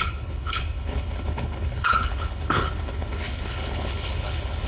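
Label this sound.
spatula and pan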